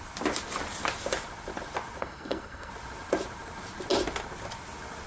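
Small clicks and taps of plastic cord connectors and hose fittings being handled, with one sharper click about three and a half seconds in as a connector is pushed into a socket on the back of the water ionizer.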